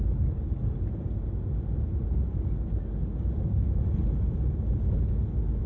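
Daihatsu Zebra Espass on the move: a steady low rumble of engine and road noise.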